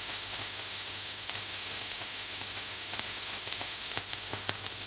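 Steady static hiss from the recording with a low constant hum underneath, dotted with faint crackles.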